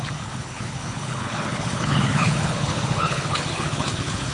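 Street traffic: a motor vehicle's engine running close by, with a low pulsing note that grows louder about two seconds in.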